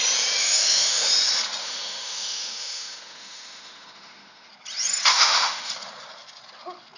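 Traxxas E-Revo's brushless motor whining high as the RC truck speeds off, running on two battery packs joined by a series connector. The whine slides up and down in pitch and fades as it drives away, then a second short burst of throttle comes about four and a half seconds in.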